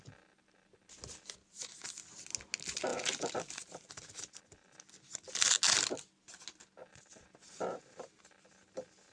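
Crimped plastic wrapper of a Topps WWE Heritage trading card pack crinkling and tearing open. The loudest rip comes about five and a half seconds in, with cards being handled and flicked between the rustles.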